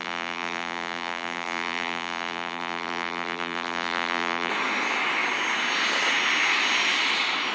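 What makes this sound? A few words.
jet engine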